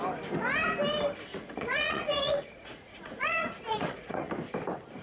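A collie dog giving a series of short, high-pitched excited yelps and whines, several of them rising in pitch, about one a second.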